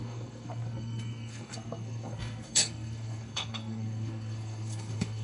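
Metal ladle clinking against an aluminium cooking pot while stirring a coconut-milk fish stew, a few scattered clinks with a sharper one about two and a half seconds in. A steady low hum runs underneath.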